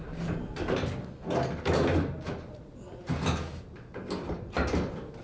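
Handling noise from a clothes dryer's front bulkhead being hooked onto the cabinet frame over the drum: a handful of faint knocks and scrapes, the loudest about two seconds in.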